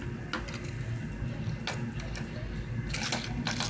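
A handful of sharp, isolated clicks, about a second apart and closer together near the end, from a small hook grabber tool being handled and worked, over a faint low hum.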